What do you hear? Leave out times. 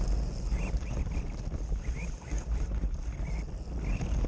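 Radio-controlled car driving over dirt and pavement, heard from a camera mounted on it: motor and drivetrain running, tyres on the ground and wind buffeting the microphone make a steady rumbling noise.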